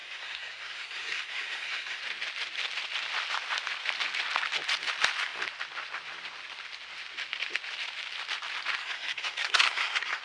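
Dry leaf litter and grass rustling and crackling, a dense run of tiny clicks that swells about halfway through and again near the end.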